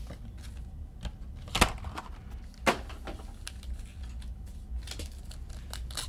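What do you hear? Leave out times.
Trading-card pack wrappers being torn open and crinkled, in several spells of rustling, with scattered sharp clicks and taps from the cards being handled.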